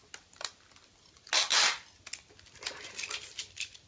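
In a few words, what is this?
adhesive tape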